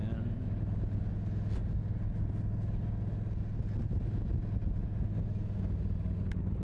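Yamaha V-Star 1300's V-twin engine running steadily at cruising speed, mixed with wind rush, heard from the rider's seat. There are a few sharp clicks near the end.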